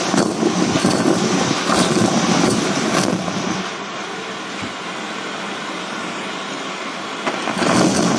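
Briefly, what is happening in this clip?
Vacuum cleaner running through a metal tube, sucking up small debris (paper scraps, sequins, beads, paper clips, small plastic pieces) that rattle and clatter through the metal.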